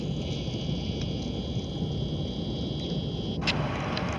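NJ Transit commuter train with a Comet cab car leading, rolling slowly into the station: a low steady rumble with a steady high-pitched squeal, and a single sharp knock near the end.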